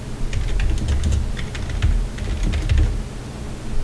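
Typing on a computer keyboard: a quick, irregular run of keystroke clicks as a short line of code is entered.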